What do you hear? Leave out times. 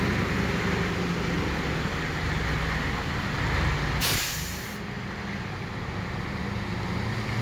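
Heavy diesel trucks driving past on a highway, engines running over tyre and road noise, in several short clips that cut off abruptly.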